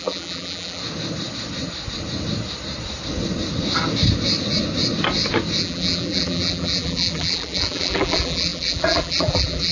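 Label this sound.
cricket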